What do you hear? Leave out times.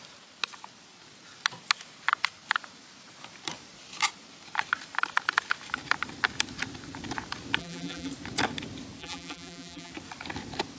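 Metal fork scraping and tapping inside a small plastic tub, many sharp irregular clicks as food is dug out.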